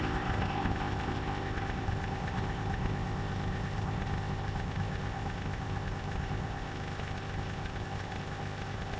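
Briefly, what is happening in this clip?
Tractor engine running steadily.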